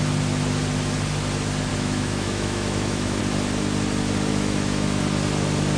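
Steady hiss with a low electrical hum underneath, from a blank stretch of an old videotape recording with no programme sound.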